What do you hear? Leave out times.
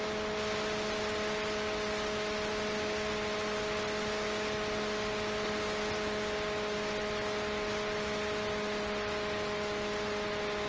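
RCTimer 5010 630KV brushless outrunner motor and propeller of an FPV delta-wing plane running at a steady speed, heard from on board: a constant droning hum with several overtones over a steady hiss of rushing air.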